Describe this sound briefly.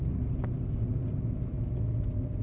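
A car being driven: a steady low engine and road rumble.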